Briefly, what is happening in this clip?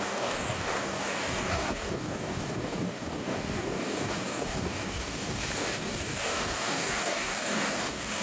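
Wind buffeting the microphone over the rush of surf and choppy sea.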